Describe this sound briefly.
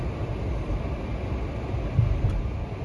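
Car driving on wet pavement, heard from inside the cabin: a steady low rumble of engine and tyres.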